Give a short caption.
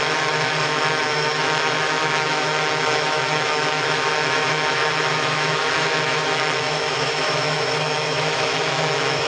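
Steady drone of a multirotor octocopter's electric motors and propellers in flight, heard from on board the aircraft: a dense whine of many even tones that holds the same pitch and level throughout.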